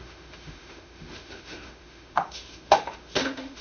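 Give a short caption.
Kitchen clatter: sharp knocks and rattles of objects being handled and set down on the counter.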